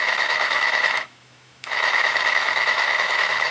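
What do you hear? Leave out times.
Small motor driving a pair of 3D-printed helical gears, a steady high-pitched whir of the motor and the meshing plastic teeth; the gears are loosely aligned.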